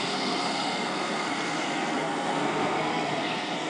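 Twin General Electric F414 turbofan engines of an F/A-18F Super Hornet at taxi power, a loud, steady jet engine noise.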